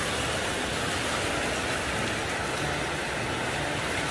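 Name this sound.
sea waves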